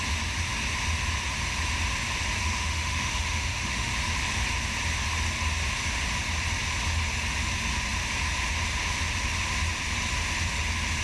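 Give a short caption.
Sonex light aircraft's engine and propeller running steadily in flight, heard from a camera mounted outside below the wing, with wind noise over it.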